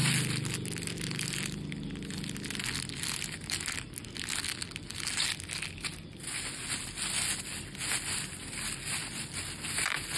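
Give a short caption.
Plastic bubble wrap crinkling and rustling as hands handle and unwrap it.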